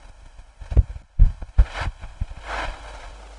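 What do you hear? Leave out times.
A few soft, deep thumps and taps from a pen and hand bumping a drawing tablet on a desk during handwriting.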